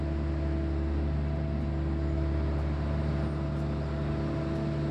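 A motor vehicle running steadily: a constant engine hum with a steady wash of noise and no revving, cutting off abruptly at the end.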